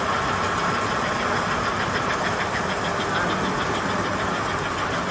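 N scale model train running on the layout: a steady mechanical running noise, with a light, quick ticking of about six a second for a couple of seconds in the middle.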